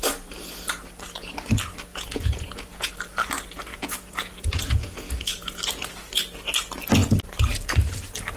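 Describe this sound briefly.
Close-miked eating by hand: chewing and biting with many sharp wet mouth clicks and crunches, as rice, mutton curry and cucumber are eaten, with scattered low thumps.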